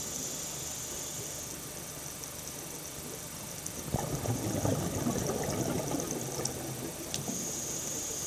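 Scuba diver breathing through a regulator, heard through the camera housing underwater: a hiss, then a rush of exhaled bubbles from about three and a half seconds in for a couple of seconds, then another hiss near the end, over a steady underwater hiss.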